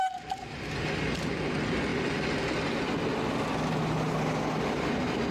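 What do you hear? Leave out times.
ALn 668 diesel railcar approaching and passing.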